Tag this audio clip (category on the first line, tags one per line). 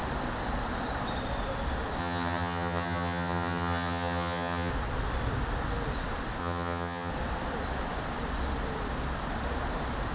Soundscapes > Nature
alice-holt-forest
artistic-intervention
data-to-sound
Dendrophone
field-recording
modified-soundscape
natural-soundscape
phenological-recording
raspberry-pi
sound-installation
soundscape
weather-data